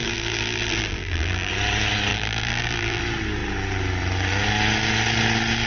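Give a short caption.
Jeep Wrangler JK Rubicon engine revving hard as its tyres spin and churn through deep snow. The revs drop and climb again a few times.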